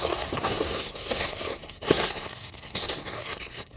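Aluminium foil crinkling and crackling as it is crumpled by hand and pressed tight around an onion, in irregular bursts that ease off near the end.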